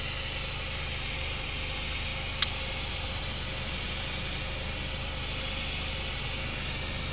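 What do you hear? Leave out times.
Steady road and engine rumble inside a moving car's cabin, with a faint steady hum.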